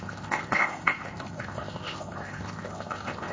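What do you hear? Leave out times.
Pork humba simmering in a pot, a soft bubbling and crackling over a steady low hum.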